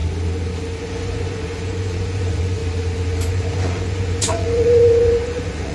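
Tower crane machinery heard from the cab: a steady low hum with a held whining tone that swells for about a second near the end, and a single sharp click just before the swell.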